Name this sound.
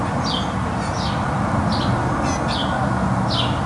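bird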